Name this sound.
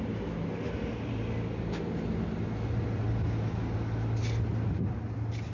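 crow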